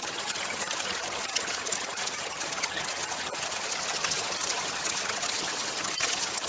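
Birch and twig kindling catching under a small Siberian log fire lay, crackling with many small scattered pops, over the steady rush of a small brook.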